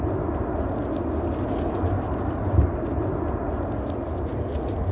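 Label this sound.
dog whistle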